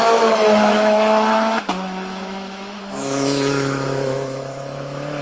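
Turbocharged Mitsubishi Lancer Evolution VIII hillclimb car accelerating hard, its engine note rising. About one and a half seconds in, the sound cuts to a turbocharged Fiat Punto GT race car, its engine holding a steady high note and swelling louder.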